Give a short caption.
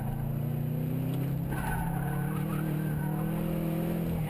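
A car engine, heard from inside the car, rising and falling in revs through an autocross course. Tyres squeal in five or six short spells through the corners.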